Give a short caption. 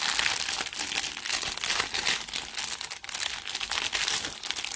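Clear plastic packaging bag crinkling as it is handled and opened by hand, a dense run of small crackles.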